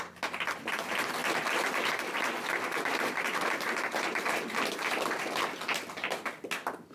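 Audience applauding: a few separate claps that quickly swell into dense, steady clapping from a roomful of people, thinning out and dying away near the end.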